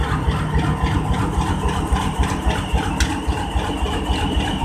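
Diesel engine of a Pakistan Railways HBU20-class (GE U20C) diesel-electric locomotive running with an even, rhythmic throb over a deep rumble. A single sharp click about three seconds in.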